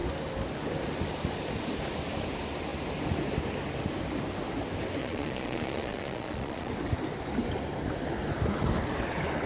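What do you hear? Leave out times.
Shallow river water rushing over flat bedrock shelves and small rapids: a steady, even rush of running water.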